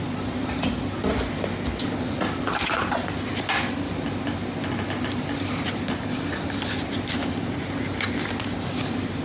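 Mostly near silence with a low steady hum, broken by a handful of faint clicks and taps of trading cards and plastic card stands being handled on a table; the sharpest click comes near the end.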